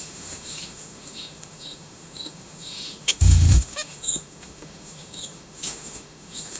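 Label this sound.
finch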